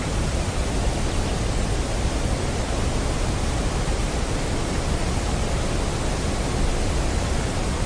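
Loud, steady rushing hiss on the nest camera's microphone, spread evenly from a deep rumble up to a high hiss, with no bird calls standing out.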